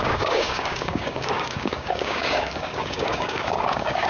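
Several dogs moving about and play-wrestling on concrete: faint scattered tapping and scuffling of claws and paws.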